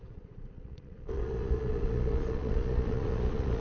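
Vespa GTS 125 scooter's single-cylinder four-stroke engine running while riding, with road noise. The sound is low and quiet at first, then about a second in turns suddenly louder, with a steady whine over the rumble.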